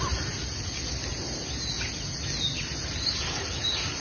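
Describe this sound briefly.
Outdoor ambience with a bird calling in short chirps several times, over a steady high-pitched whine and a low rumble of background noise.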